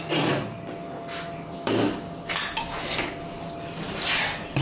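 Stihl RB 200 pressure washer being tipped up on end on a table: its frame and wheels clunk and knock several times, with a sharp clank about two seconds in and another near the end.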